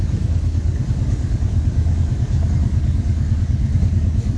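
Kawasaki KVF 750 Brute Force ATV's V-twin engine running at low, steady revs as the quad is ridden slowly.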